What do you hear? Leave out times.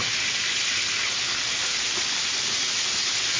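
Masala-coated fish pieces shallow-frying in oil in a flat pan.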